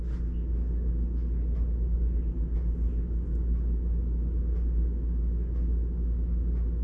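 A steady low hum, with a few faint light taps over it.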